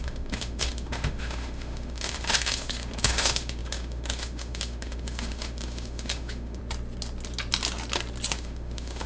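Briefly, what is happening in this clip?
Foil-wrapped Prizm basketball card packs and their retail box handled and torn open by hand: irregular bursts of tearing and crinkling.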